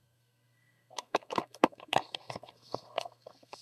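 Small objects being handled: a sharp click at the start, then after a short pause a run of irregular light clicks and taps, with a brief rustle near the end.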